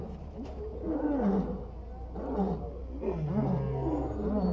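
Lions roaring in a run of short, deep roars, about one a second, each rising and falling in pitch.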